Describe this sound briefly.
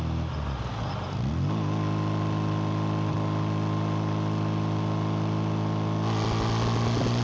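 Classic MG Midget's four-cylinder exhaust, heard close-up from the rear bumper while driving.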